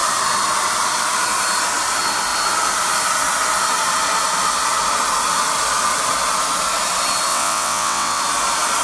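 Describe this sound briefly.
Handheld electric paint sprayer running steadily, its motor blowing air and paint in an even whooshing hiss with a faint high whine.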